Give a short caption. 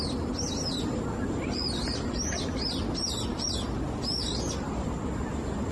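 A small bird chirping.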